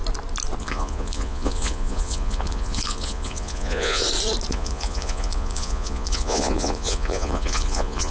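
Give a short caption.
Close-miked mukbang eating sounds: biting and chewing lemon-marinated raw shrimp, with crunching and many small wet clicks.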